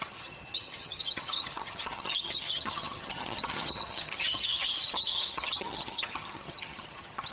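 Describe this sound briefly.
Tennis balls struck by rackets and bouncing on a hard court during a doubles rally.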